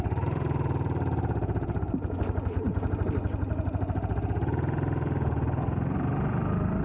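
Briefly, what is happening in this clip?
A small engine running loudly and steadily, its pitch wavering slightly up and down.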